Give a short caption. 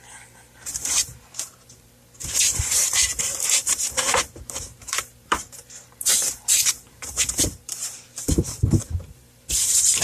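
Irregular rustling and scraping of cardboard and plastic packaging as a toy remote-control car is packed back into its box.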